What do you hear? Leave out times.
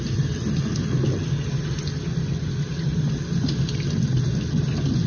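Kitchen faucet running a steady stream of cold water onto ramen noodles in a plastic mesh colander, splashing down into a stainless steel sink.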